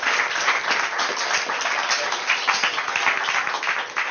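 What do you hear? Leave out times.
Audience applauding.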